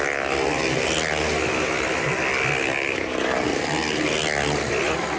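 Motorcycle engines revving as riders circle the wooden wall of a well-of-death drum, the engine note surging and falling back as each bike sweeps past, about four times.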